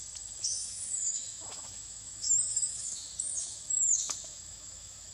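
Insects droning steadily at a high pitch, with several short, high, arching calls over it, the loudest about a second in and again from two and a half to four seconds in.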